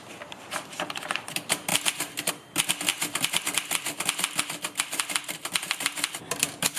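Old manual portable typewriter being test-typed: a quick run of keystrokes with the typebars striking the platen, several clicks a second, with a brief pause about two and a half seconds in. It is a trial of a machine just checked as working.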